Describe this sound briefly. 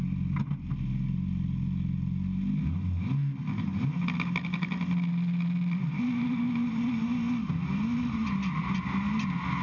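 Engine of a 650-horsepower 2011 Ford Fiesta gymkhana car, heard from a hood-mounted camera.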